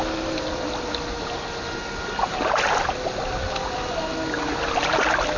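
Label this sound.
water splashing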